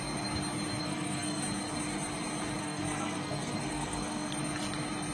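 Steady background hum and hiss with one constant low tone, and no clear event standing out.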